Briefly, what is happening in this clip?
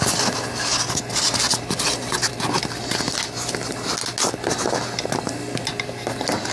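Apple EarPods packaging being opened and handled by hand: the plastic storage case clicking, packaging crinkling and the earbud cable being pulled out. Scattered short clicks and rustles.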